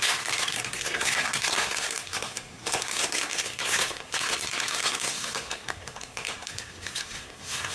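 Thin clear plastic bags of diamond-painting drills crinkling and rustling as they are handled and unfolded, in a run of irregular crackles, the sharpest about one and a half seconds in.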